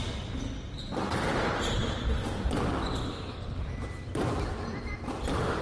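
Squash rally: the ball cracking off rackets and court walls about every second and a half, each hit echoing in a large hall.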